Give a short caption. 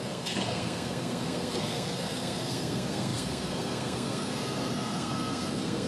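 Van Dorn 250-ton plastic injection moulding machine running a production cycle with a steady mechanical hum.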